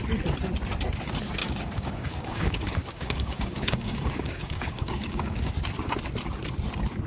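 Horses' hooves clip-clopping in an irregular run of short clicks, over a steady low rumble.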